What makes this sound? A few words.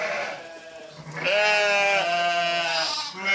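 bleating animal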